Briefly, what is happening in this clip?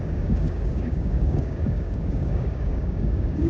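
Hurricane-force wind buffeting the microphone in a steady low rumble, with storm-surge waves washing and breaking over a flooded road.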